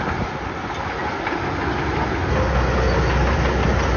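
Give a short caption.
Shantui DH17B2 bulldozer at work: its diesel engine running under load with steel crawler tracks clattering.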